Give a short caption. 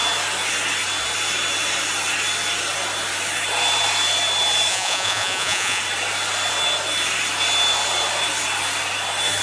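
Toni & Guy hot-air volumiser brush running steadily: a constant rush of blown air with a faint high whine from its motor, as it is worked through long hair.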